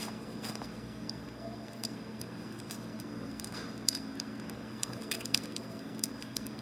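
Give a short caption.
Light plastic clicks and taps of a Transformers Generations Deluxe Cliffjumper action figure's parts being pulled out and folded by hand.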